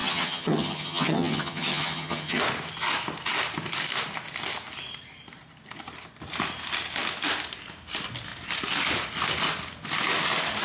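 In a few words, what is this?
paper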